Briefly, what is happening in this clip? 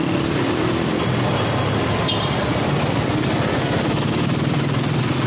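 Busy road traffic: vehicle engines running close by, swelling and easing.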